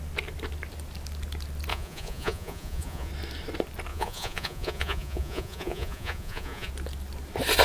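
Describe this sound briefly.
Close-miked chewing of sukiyaki beef and vegetables: soft wet mouth sounds and many small clicks.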